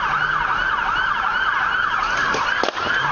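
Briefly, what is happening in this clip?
Police car siren in a fast yelp.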